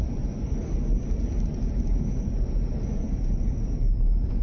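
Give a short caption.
Land Rover Discovery driving slowly along a rough, wet single-track road, heard from inside the cabin: a steady low rumble of tyres and engine, with a faint steady high-pitched tone above it.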